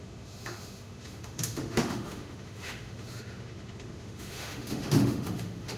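Steel electrical control-cabinet door being unlatched and swung open: sharp latch clicks about two seconds in, then a short knock near the end.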